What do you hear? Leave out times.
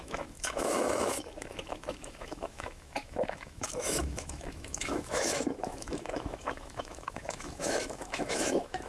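Eating sounds: noodles slurped in short bursts, with chewing in between and a wooden spoon scraping and tapping a ceramic bowl.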